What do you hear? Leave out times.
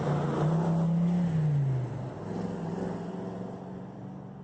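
A motor vehicle passing by out of sight.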